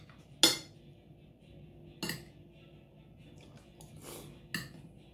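Metal spoon clinking against a glass bowl while eating: about five separate sharp clinks, the loudest about half a second in.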